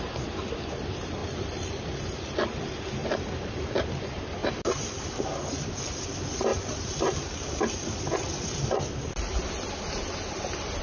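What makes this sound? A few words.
knocks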